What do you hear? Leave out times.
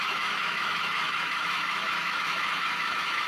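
Model diesel locomotive's sound decoder (ESU LokSound micro) playing a steady diesel engine running sound through a tiny 13 mm speaker as the Bachmann 45-tonner moves along the track.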